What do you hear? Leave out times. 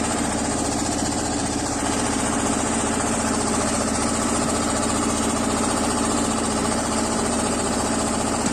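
The diesel engine of a BJR F 3800 compact tractor, a Lombardini 5LD-825-2, runs steadily under load while the tractor tows a box scraper full of soil.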